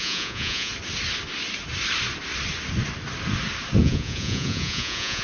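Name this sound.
rag rubbing wood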